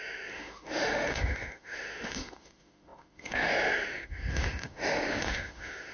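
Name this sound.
breathing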